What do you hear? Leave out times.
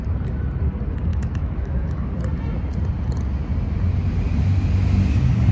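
Low traffic rumble.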